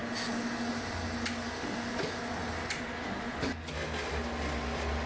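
Frozen-drink slushie machine running with a steady low hum, with a few sharp clicks of a plastic cup and dome lid being handled.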